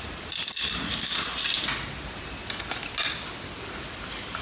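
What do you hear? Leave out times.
Small hard plastic clicks and taps from handling toy plastic cases.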